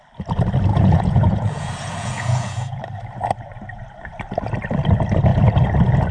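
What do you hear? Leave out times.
Underwater rush of river current against a GoPro housing.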